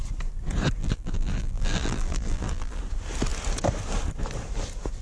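Close handling noise of a car's floor carpet and its fibrous padding being pulled back and pushed about by hand: irregular rustling and scraping with scattered knocks and clicks over a low rumble.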